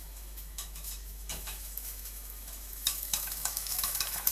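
Popcorn kernels popping in hot oil in a lidded pan: scattered sharp pops over a steady sizzle, coming more often in the last second or two. These are the last kernels popping as the batch finishes.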